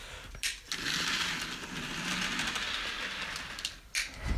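Small electric motor of a toy Thomas engine whirring steadily as it runs off along plastic track, with a click as it starts and another as it stops.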